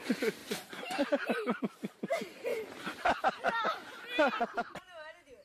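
People talking and laughing. About four and a half seconds in, a cut brings in different, quieter voices.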